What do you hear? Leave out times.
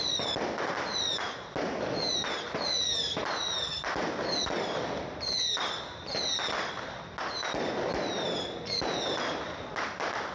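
Fireworks going off repeatedly: a string of sharp cracks and pops.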